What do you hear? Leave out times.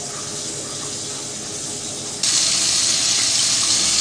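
Water running from a tap.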